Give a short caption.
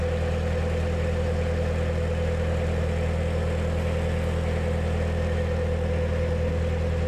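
A narrowboat's diesel engine running steadily as the boat cruises.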